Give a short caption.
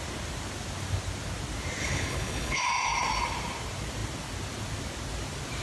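A woman breathing slowly and faintly.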